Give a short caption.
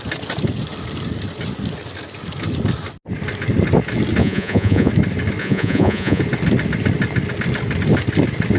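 Bicycle tyres rolling over a gravel and dirt track, a continuous rumble and crunch with rattling from the bike, recorded from the moving bicycle.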